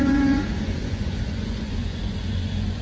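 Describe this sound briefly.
Electrofishing shocker ('8f' machine) buzzing with a steady pitched tone while it sends current through the pole electrodes into the water.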